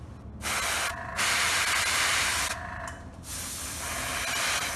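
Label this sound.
airbrush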